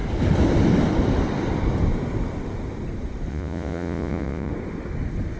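Small ocean waves breaking and washing up the sand in the shore break, swelling louder about half a second in, with wind buffeting the microphone.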